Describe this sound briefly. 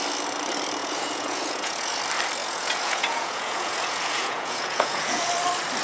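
BMX bikes rolling on a hard outdoor court: a faint, steady hiss with a few light clicks.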